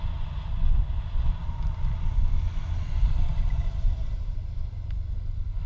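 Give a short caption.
Motorcycle riding at speed: wind rumbling and buffeting on the microphone over the steady drone of the engine.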